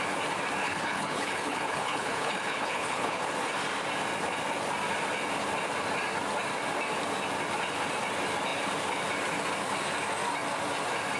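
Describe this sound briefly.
Loud, steady mechanical running noise with a rattling clatter, unbroken throughout.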